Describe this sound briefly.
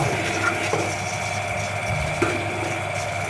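Metal spatula scraping and tapping against the pot now and then while thick milk with vermicelli is stirred, over a steady mechanical hum.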